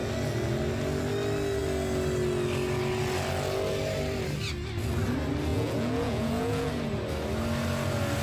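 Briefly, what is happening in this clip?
Drag-race Mustang's engine revving up and down at the starting line.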